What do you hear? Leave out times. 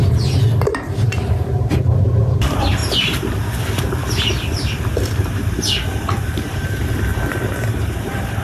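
Scattered clinks, knocks and scrapes of dishes and utensils over a steady low hum.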